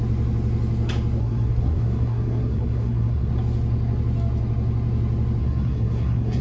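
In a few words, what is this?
bus engine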